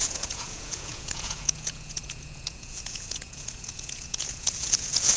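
Mini pig rooting and stepping through garden mulch: a run of irregular crackles, rustles and clicks as soil and bark are pushed about.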